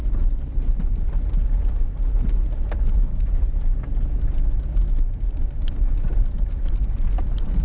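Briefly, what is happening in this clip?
Vehicle cabin noise while driving on an unpaved dirt track: a steady low rumble from the engine and tyres, with scattered knocks and rattles from the bumpy surface.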